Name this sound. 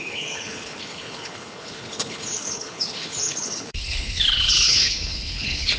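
forest ambience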